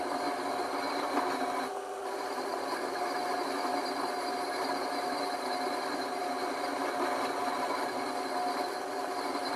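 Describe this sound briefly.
Small metal lathe running steadily with a whine while a flat abrasive file rubs against the spinning copper pipe, grinding its surface.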